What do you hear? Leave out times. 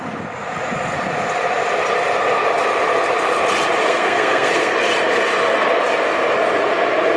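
A coal train hauled by an ET42 twin-section electric locomotive passes, growing louder to a steady, loud run of motor hum and rolling noise. As it moves away.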